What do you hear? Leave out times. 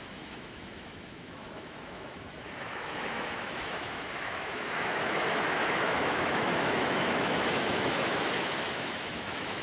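Atlantic surf breaking and washing up a dark sand beach.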